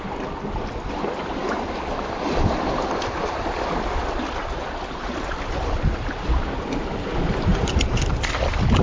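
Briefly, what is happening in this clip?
Wind buffeting the microphone over the wash of small sea waves.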